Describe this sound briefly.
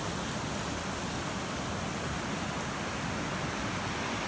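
Steady rush of fast-flowing floodwater.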